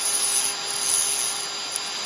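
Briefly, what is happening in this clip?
A cheap $5 Harbor Freight rotary tool with a small cut-off disc grinding at a chromoly head stud: a steady motor whine with a hissing grind that rises and falls as the disc bites. The tool is struggling to cut through the hard stud.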